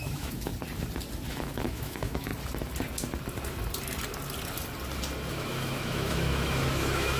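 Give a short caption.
Steady rain falling.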